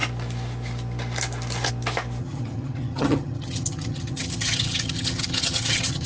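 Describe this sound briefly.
A trading-card pack being opened by hand.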